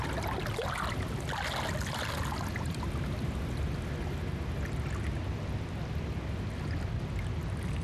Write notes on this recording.
Recording of waves at the beach. This has been done simultaneously on two pairs of microphones: MKH 8020 and DPA 4560. This one is recorded with a pair of Sennheiser MKH 8020, 17cm AB, on Sound Devices MixPre-6 II.